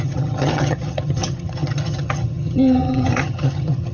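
Cardboard and plastic toy packaging crinkling and clicking as it is handled and pried at to free the toy. A brief voiced hum comes about two and a half seconds in.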